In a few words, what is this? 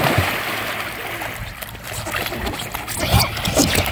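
water splashing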